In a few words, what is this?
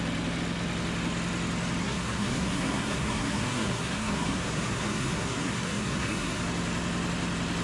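generator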